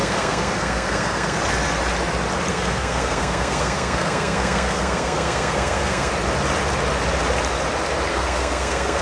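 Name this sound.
diesel locomotive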